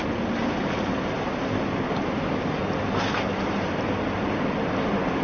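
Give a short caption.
Steady rush of churned water and wind as a 366 m container ship passes close alongside, with a low steady drone from the ship underneath.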